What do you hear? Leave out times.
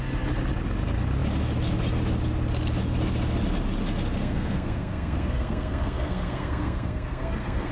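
Four-cylinder diesel engine of a UTB Universal 445 tractor running steadily under load, driving a PTO screw-cone log splitter that is boring into a log.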